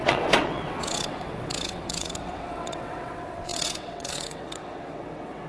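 Combination lock on a metal school locker being dialled: two louder clacks in the first second, then several brief bursts of ratchety clicking as the dial is turned.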